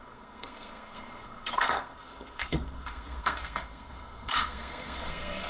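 Several sharp clicks and light metal taps of soldering tools being handled as a soldering iron presses desoldering braid onto a circuit board's pads, the loudest tap about four seconds in. A steady hiss builds near the end.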